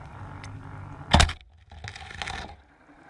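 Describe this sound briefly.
Muffled underwater sound through a camera housing on a sinking craypot.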